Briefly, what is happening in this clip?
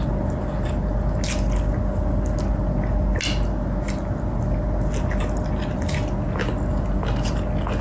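A person chewing and biting food close to the microphone, with a few short sharp clicks.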